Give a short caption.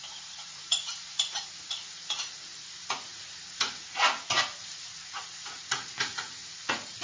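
Chopped red onion and garlic sizzling in olive oil in a frying pan while they soften, with a metal spoon stirring through them and clicking and scraping against the pan at irregular intervals.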